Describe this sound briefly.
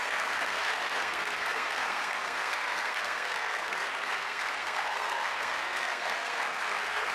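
Audience applauding steadily, a dense clapping that fills the hall.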